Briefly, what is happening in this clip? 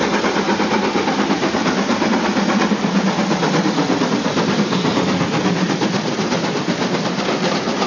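Steam locomotive hauling a passenger train, its rapid exhaust beats growing steadily louder as it approaches and passes.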